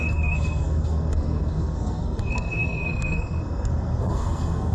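A steady low rumble with scattered small clicks, and a bird whistling two long, even high notes of about a second each: one at the start and one about two and a half seconds in.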